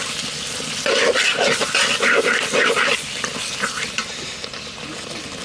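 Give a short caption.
Metal spatula stirring and scraping chicken bones in thick, sizzling spice masala in a metal pot, as the mixture is sautéed down.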